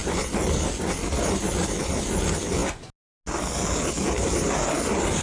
Sound effects > Objects / House appliances
Pencil scribble long
Pencil scribbles/draws/writes/strokes for a long amount of time.